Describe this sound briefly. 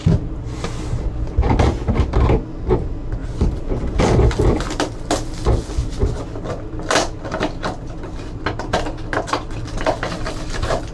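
Trading card boxes and packs handled on a tabletop: scattered taps, knocks and shuffling.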